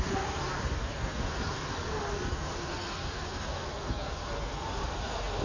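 Steady low rumble of a car driving slowly on a wet city street, heard from inside the cabin, with a brief thump about half a second in.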